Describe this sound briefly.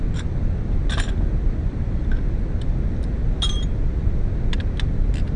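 Metal hand tools clinking as they are handled: scattered sharp metallic clicks and clinks, some with a short high ring.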